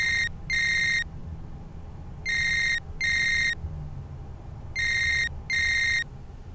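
Smartphone ringtone ringing: three double rings, each a pair of short high tones, the pairs about two and a half seconds apart.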